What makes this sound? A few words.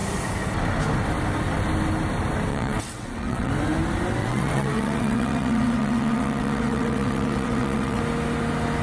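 truck engine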